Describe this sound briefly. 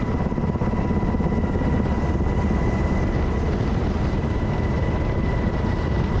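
Steady helicopter noise heard from aboard the aircraft with its door open: a dense rumble of rotor and engine with a constant high whine over it.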